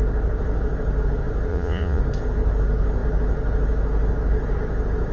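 Steady low background rumble with a faint hum, unbroken and even in level.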